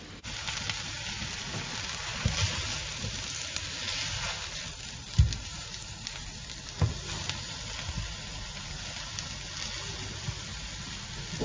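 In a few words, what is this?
frying food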